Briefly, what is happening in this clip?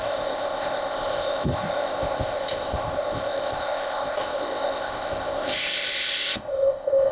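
One-third-scale 4-8-2 steam locomotive hissing steadily while standing.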